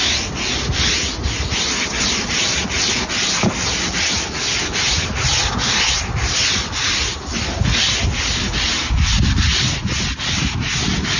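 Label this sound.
scrub brush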